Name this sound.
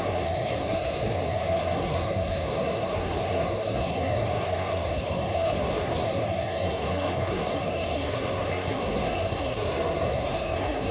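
brush cutter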